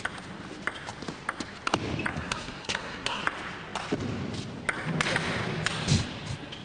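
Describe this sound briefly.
Table tennis ball clicking off the bats and the table in a long, fast rally.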